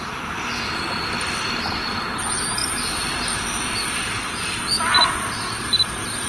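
Insects chirping in a steady high buzz over the faint running of a DR class 114 diesel locomotive approaching slowly with a passenger train. A few brief high chirps come a little past the middle.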